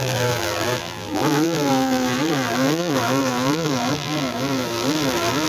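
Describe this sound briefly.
Dirt bike engine running under hard throttle.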